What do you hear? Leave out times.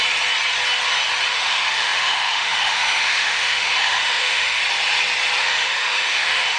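Jinri Style 2 Go hot air styling brush running steadily on short hair: a constant rush of blown air with a thin, steady whine from its fan motor.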